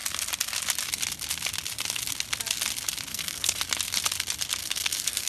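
Wooden pallet bonfire burning: a dense, continuous crackling and popping of burning wood over the hiss of the flames.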